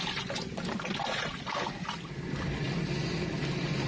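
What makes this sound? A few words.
engine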